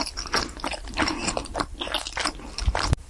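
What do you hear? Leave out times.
A person chewing food close to the microphone, mostly with lips closed: a dense, continuous run of small clicks and crunches from the mouth.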